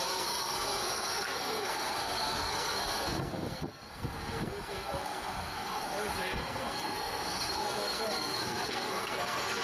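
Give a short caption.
A standing narrow-gauge steam locomotive, Durango & Silverton No. 473, hissing steam, mixed with the chatter of a crowd around it.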